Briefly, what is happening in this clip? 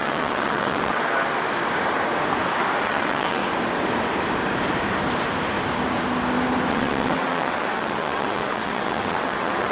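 Airliner jet engines at a distance as jets taxi and roll along the runway.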